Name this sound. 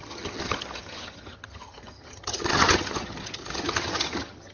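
chip bag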